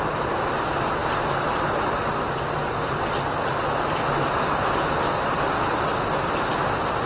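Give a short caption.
Rain pouring down steadily, an even hiss without breaks.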